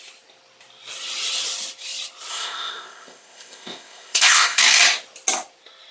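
Tissue paper and cellophane of a kite sheet rustling and rubbing under the hands while clear adhesive tape is handled and pressed on. Soft rustling in the first half, then a few louder scratchy strokes in the last two seconds.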